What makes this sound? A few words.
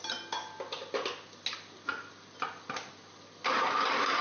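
hand blender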